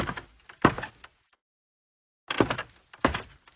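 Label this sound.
footsteps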